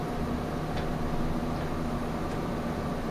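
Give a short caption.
Steady mechanical hum of a Varian Clinac 6EX radiotherapy linear accelerator as its gantry swings round, with a few faint ticks scattered through.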